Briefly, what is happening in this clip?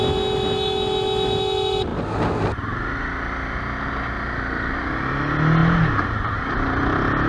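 Motorcycle riding through city traffic.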